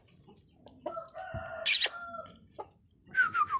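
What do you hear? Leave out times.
Game chickens calling.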